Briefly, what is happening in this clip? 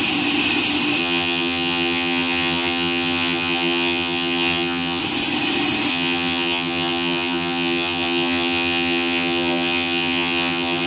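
Horizontal band sawmill cutting through a neem log: a steady, high-pitched machine noise of the running band blade and its motor, with a faint regular ticking.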